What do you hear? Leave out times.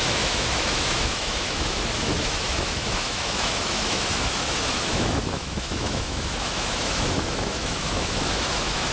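Flood-tide seawater pouring over a stone sill and rushing through a culvert under a causeway: a loud, steady rush of churning white water.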